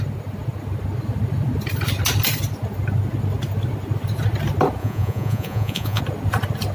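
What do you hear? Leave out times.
Plastic wire connectors and a screw terminal block being handled and plugged together: scattered clicks and light rattles over a steady low hum.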